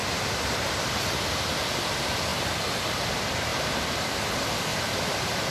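Fast-flowing small river rushing over shallow rapids: a steady, unbroken hiss of water.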